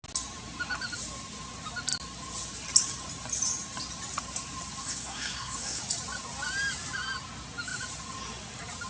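Baby macaque giving short, arched squeaky calls, several in quick succession about five and a half to six and a half seconds in, over a steady faint background tone. A sharp click about two and a half seconds in is the loudest moment.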